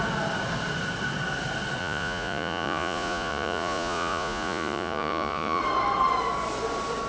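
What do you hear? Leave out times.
Sotetsu 12000-series electric train pulling into the platform.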